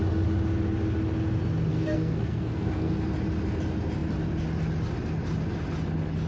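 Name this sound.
freight train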